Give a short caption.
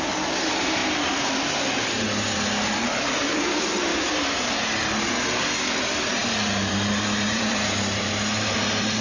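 Super stock pulling tractor's turbocharged diesel engine at full power hauling the weight-transfer sled.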